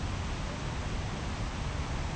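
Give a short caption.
Steady, even hiss of outdoor city ambience at night, with no distinct events.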